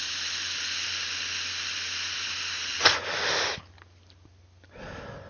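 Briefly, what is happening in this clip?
A long, steady inhale drawn through the mouthpiece of an Urbanleaf Mini dry-herb vaporizer.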